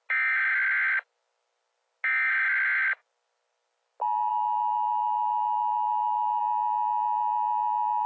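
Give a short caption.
Emergency Alert System broadcast tones.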